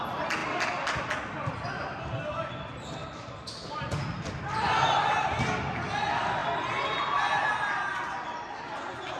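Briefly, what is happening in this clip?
Volleyball play in an indoor gym: the ball is struck and hits the court in sharp irregular impacts.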